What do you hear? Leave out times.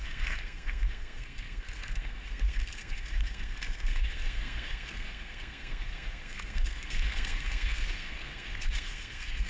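Downhill mountain bike ridden fast over a rough dirt trail with roots and stones: the tyres rumble, the bike rattles and clacks over the bumps, and steady wind buffets the helmet-mounted microphone.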